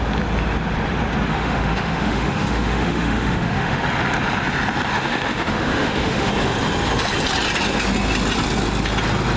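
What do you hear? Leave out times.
Street traffic driving by: cars and heavy trucks, with diesel engine noise and steady tyre and road rush.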